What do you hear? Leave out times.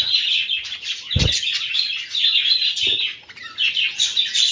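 Male budgerigars chattering and warbling without a break, a busy stream of fine chirps and scratchy notes.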